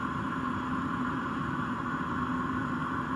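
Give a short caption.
Salvaged Eberspächer D1LC diesel air heater running steadily on a bench test: a constant fan hum with a few held tones over a rushing of air, the sign of the heater working and blowing hot air.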